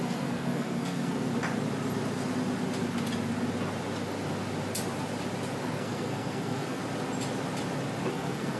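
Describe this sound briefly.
Inside a moving bus: the engine drones steadily along with road noise.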